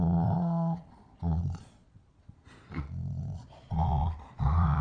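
Rottweiler's affectionate grumble-rumble-purr: a run of low, pitched rumbles, about five, the longest about a second, with short breaks between. This is a contented, loving sound, not aggression.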